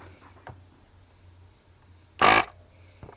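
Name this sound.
desoldering gun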